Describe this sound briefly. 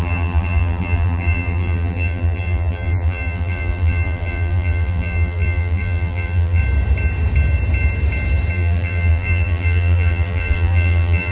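Amtrak Superliner passenger cars rolling past at speed, a steady rumble and rush of wheels on the rails.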